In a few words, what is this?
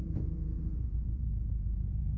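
car engine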